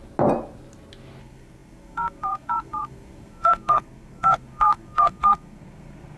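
A single sharp thump, then ten telephone keypad (DTMF) tones as a number is dialled on a smartphone: four quieter beeps in quick succession, then six louder ones, each a short two-note beep.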